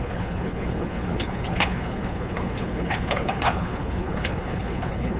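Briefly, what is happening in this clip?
Scattered, irregular light metal clicks and taps from bolts being threaded and worked with hand tools, over a steady low hum.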